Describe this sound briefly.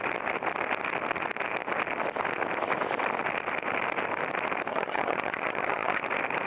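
Steady, loud noise of a vehicle travelling on a dirt track: tyres on dirt with wind. It stays even, with no distinct hoofbeats or pitched engine note standing out.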